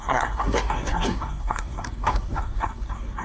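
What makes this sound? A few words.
rustling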